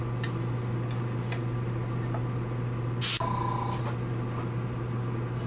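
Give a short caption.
Airbrush hissing in about a dozen short, irregular bursts as the trigger is pulled to spray small dots of thinned paint, some bursts carrying a faint whistle. A steady low hum runs underneath.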